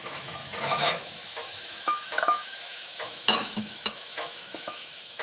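Butter sizzling faintly in a small stainless-steel saucepan while a wooden spatula scrapes and knocks against the pan a few times, pushing fried garlic cloves out onto a plate.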